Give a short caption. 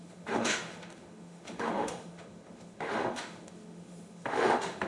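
Socket ratchet wrench with an extension working the steering-wheel centre bolt of a lawn tractor: four short bursts of clicking.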